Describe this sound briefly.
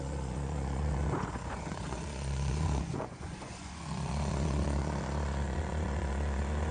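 Motorcycle engine running steadily as the bike rides along a road, with heavy wind rumble on the microphone.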